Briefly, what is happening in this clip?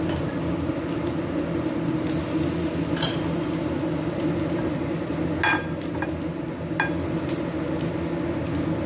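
Spoon clinking and scraping against a glass jar and a ceramic plate while thick shrimp paste is scooped out and dropped onto the food: a handful of separate sharp clinks.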